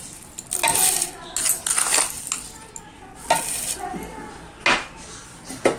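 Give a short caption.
Spoonfuls of granulated sugar tipped into a plastic chopper bowl: several short rattling hisses of grains landing, with sharp taps of the spoon against the bowl between them.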